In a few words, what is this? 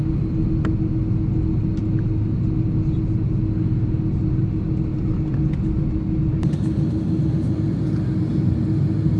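engine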